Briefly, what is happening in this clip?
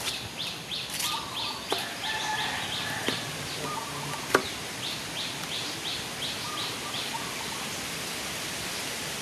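Outdoor forest ambience with birds calling.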